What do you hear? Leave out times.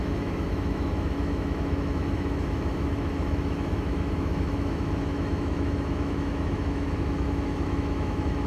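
Metrobus transit bus idling at a stop, a steady low engine rumble with a constant hum.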